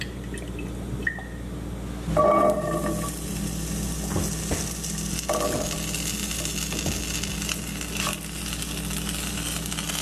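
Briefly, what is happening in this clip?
Small potatoes tipped from a glass bowl onto a wooden cutting board with a brief rattle.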